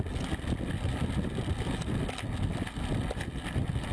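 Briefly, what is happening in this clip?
Wind buffeting the microphone of a camera mounted on a racing bicycle at about 24 mph: a loud, steady rumble that flutters rapidly, mixed with tyre and road noise.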